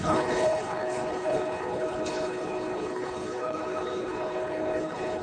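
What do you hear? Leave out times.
Diesel freight locomotive's air horn sounding a chord of several notes.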